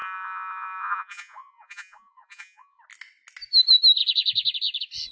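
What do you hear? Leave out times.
A run of varied bird calls one after another: a few quick chirps, a held whistle, buzzy notes, small falling notes.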